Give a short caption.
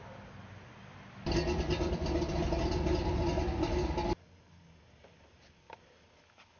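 Car engine rumbling steadily.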